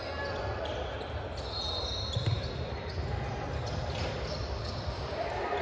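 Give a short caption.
A basketball dribbled and bouncing on a hardwood gym floor during play, with brief high squeaks from shoes on the court, all echoing in a large hall.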